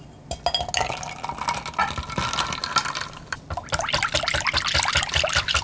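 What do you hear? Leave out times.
Wire whisk beating cream in a glass bowl.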